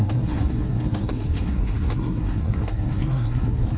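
Airliner rolling down the runway on landing, heard from inside the cabin: a loud, steady low rumble of engines and wheels, with irregular sharp clicks and rattles throughout.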